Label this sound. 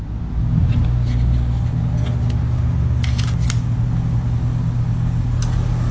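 electric screwdriver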